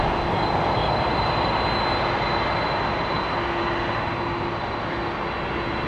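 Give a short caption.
Boeing 767-300 freighter's jet engines running as the airliner rolls slowly by after landing: a steady roar with a high whistling whine.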